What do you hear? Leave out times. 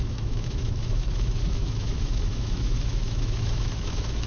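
Steady road noise inside a moving car on a wet road: a continuous low rumble with a hiss of tyres on water and rain.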